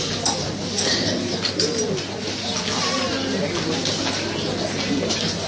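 A bird cooing over a low murmur of voices, with a short burst of noise at the start and a few sharp clicks.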